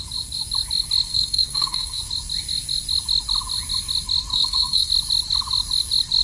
Xizhi District, New Taipei City - Natural environmental sounds
Birds, Insects, The frogs, Binaural recordings